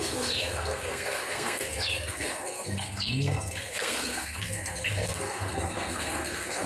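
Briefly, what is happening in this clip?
Wet squelching and scraping as ripe dragon fruit is peeled and cut by hand with a small knife.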